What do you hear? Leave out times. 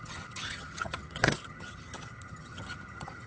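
Glossy pages of a CD album photobook being turned and handled: a paper swish.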